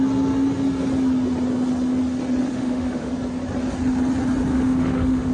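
Jet ski engine at full throttle: its pitch finishes climbing right at the start, then holds one steady high drone, with spray and wind rushing over the microphone.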